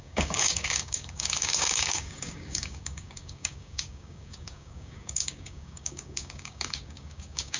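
Clear plastic wrap on a small lighter box crinkling faintly as the box is picked up and handled. A dense rustle over the first two seconds, then scattered short crackles.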